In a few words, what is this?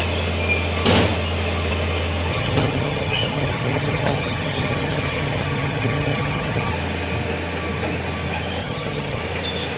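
engine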